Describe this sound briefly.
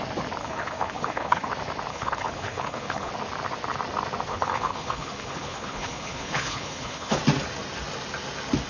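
Kitchen cooking noises.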